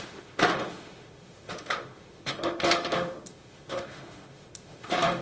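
Objects being handled and set down at a lectern: a run of irregular short clatters and rustles, with a sharp click near the end.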